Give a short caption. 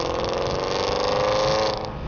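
Audi A4 saloon accelerating hard away.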